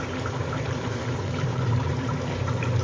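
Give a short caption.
Raw mutton pieces sizzling steadily as they fry in hot oil and onions in an aluminium pressure cooker.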